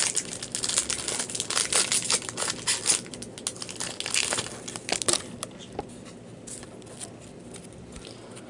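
Wrapper of a baseball card pack crinkling and tearing as it is opened, busy for about five seconds, then a few soft clicks as the cards are handled.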